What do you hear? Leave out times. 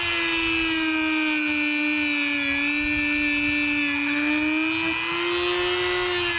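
Dremel rotary tool with a cut-off wheel running at high speed while cutting through a plastic RC-car roll cage. Its steady whine dips in pitch each time the wheel is pressed into the cut and climbs back as the load eases, several times over.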